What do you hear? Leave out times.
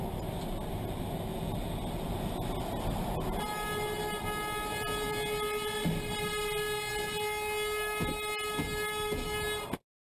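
Road and engine noise inside a moving car.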